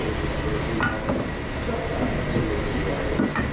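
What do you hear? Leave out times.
Steady indoor background hum with a few short, light clinks and knocks.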